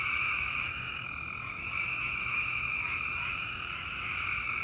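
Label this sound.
frogs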